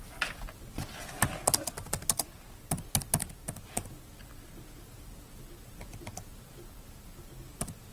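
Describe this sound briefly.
Typing on a computer keyboard: short runs of keystrokes with pauses between, as a filename is typed.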